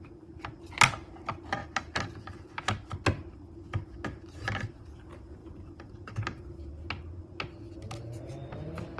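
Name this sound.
plastic parts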